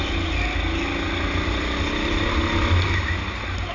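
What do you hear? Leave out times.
Sodi rental go-kart's motor heard from on board, its pitch climbing as the kart speeds up and dropping as it eases off into the corners, over and over, with a steady low rumble of the kart underneath.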